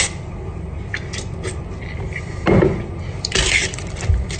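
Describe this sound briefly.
Aerosol whipped-cream can spraying.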